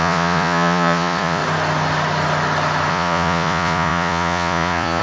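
Crane engine running steadily, a low even hum that rises slightly about a second in and cuts off near the end.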